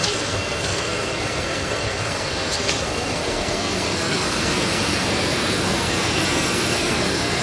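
Steady hum of a running household appliance, with a faint high-pitched whine; the lower part of the noise grows a little fuller about halfway through.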